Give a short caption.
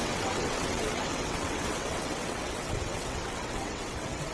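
Heavy downpour.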